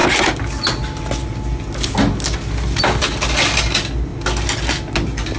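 Checkout register's receipt printer running out a long receipt, with scattered clicks and knocks of handling at the counter.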